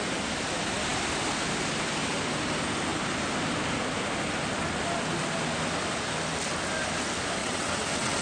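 Steady rushing wash of water as cars drive through a flooded street, their tyres throwing up spray.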